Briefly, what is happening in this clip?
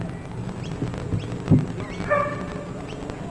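A dog barking now and then.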